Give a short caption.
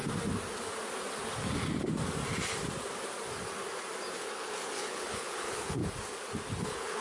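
Honey bees humming at a hive entrance.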